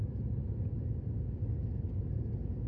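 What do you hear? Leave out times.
Car travelling steadily along a highway, heard from inside the cabin: a constant low rumble of engine and tyre road noise.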